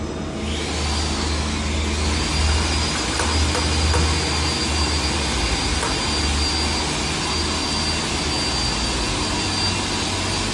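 An electric motor on a sliding table saw starts up about a second in. Its whine rises in pitch, then holds steady over a low hum, with a few faint clicks.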